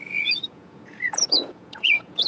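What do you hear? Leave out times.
Artificial birdsong made from human whistles that were sped up and high-pass filtered, played back as a randomized layered ambience. Short chirps and quick pitch glides come at irregular intervals, sometimes overlapping.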